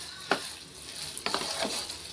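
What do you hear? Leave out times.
Curd rice being stirred in a pot with a spoon: soft wet mixing noise with a few clicks of the spoon against the pot.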